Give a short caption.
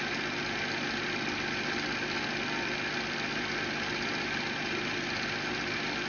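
Home-movie film projector running: a steady mechanical hum that does not change.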